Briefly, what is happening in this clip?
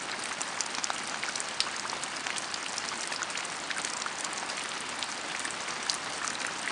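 Heavy rain falling steadily: an even hiss dotted with many sharp, separate drop ticks.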